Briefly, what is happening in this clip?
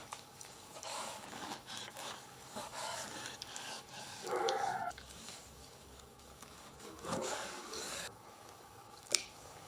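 Large knife slicing raw beef liver on a wooden cutting board: irregular sharp knocks as the blade strikes the board, between softer rubbing of the wet meat being handled.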